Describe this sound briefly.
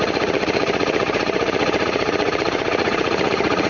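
Small engine running steadily at an even speed, with a fast regular beat.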